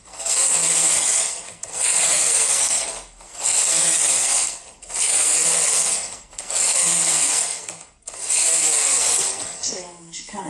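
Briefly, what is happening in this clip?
Brother KH930 lace carriage pushed back and forth across the metal needle bed, a clattering slide on each pass with a short pause at each end.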